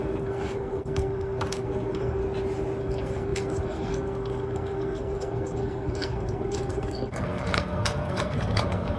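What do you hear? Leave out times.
Close-up eating sounds of KFC fried chicken being chewed: many small wet mouth clicks and smacks.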